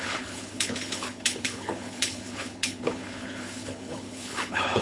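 Gloved hands kneading and squishing chorizo sausage mix (minced pork with paprika) in a plastic tub, with irregular small knocks and clicks against the tub's sides. A steady low hum runs underneath.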